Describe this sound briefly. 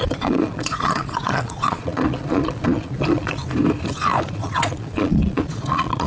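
Close-up wet, sticky mouth sounds of eating creamy soaked chalk paste off a spoon: lip smacks and squelchy chewing, heard as a steady stream of small clicks and pops.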